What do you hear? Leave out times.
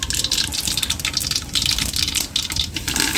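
Mustard seeds crackling and spluttering in hot cooking oil, a dense run of small pops over a frying hiss.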